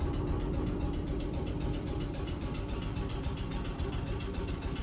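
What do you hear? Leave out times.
Machinery of the Metropolitan Railway electric locomotive 'Sarah Siddons' running steadily inside the locomotive. It is a loud, even mechanical hum at a constant pitch with a fast, regular rattle.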